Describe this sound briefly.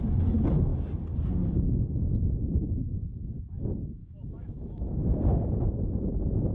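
Steel 20-foot shipping container being dragged off the back of a flatbed trailer by a truck-pulled strap: metal scraping and knocking, a short squeal, and heavy thuds as its rear end tips down onto the ground, over a loud low rumble.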